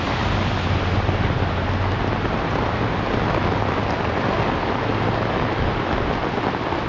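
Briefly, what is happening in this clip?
Heavy rain pouring steadily onto a paved street.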